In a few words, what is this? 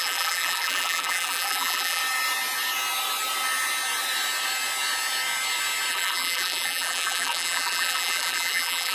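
heat gun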